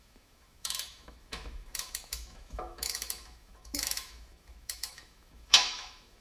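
3/8-inch drive socket ratchet clicking in short runs as it works the oil drain plug loose on the engine's crankcase, with two louder, sharper clacks near the end.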